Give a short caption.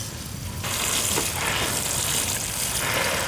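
Water sprinkling from a plastic watering can's rose onto loose soil and young plants.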